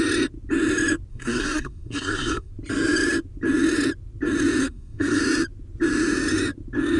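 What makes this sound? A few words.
barn owl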